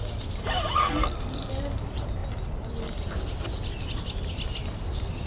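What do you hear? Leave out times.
Spinning fishing reel ticking in quick, irregular clusters as it is cranked against a large hooked catfish.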